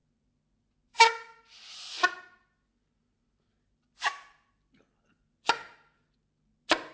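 Soprano saxophone playing isolated short, sharp percussive notes with silences between them, five in all. A breathy rush of air rises just before the second note.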